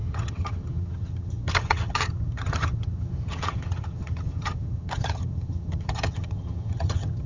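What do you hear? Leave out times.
Hot Wheels blister-pack cards being handled and flipped through on store peg hooks: irregular plastic clicks, clacks and crinkles. A steady low hum runs underneath.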